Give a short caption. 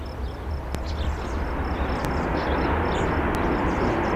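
Boeing 737 jet landing at a distance.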